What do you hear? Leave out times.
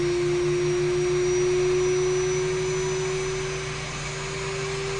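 DeWalt compact router's motor whining steadily.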